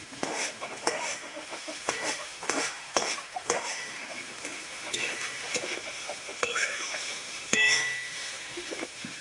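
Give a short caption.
Food sizzling in hot oil in an iron wok while a metal spatula stirs it, scraping and knocking against the pan. Many sharp strokes, several ringing briefly, over a steady sizzle.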